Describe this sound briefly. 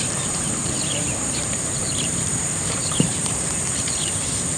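Outdoor pond-side ambience.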